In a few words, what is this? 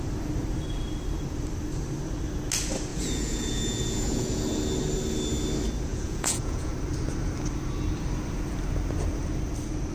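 ignition key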